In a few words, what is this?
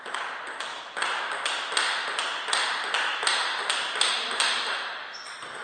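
table tennis ball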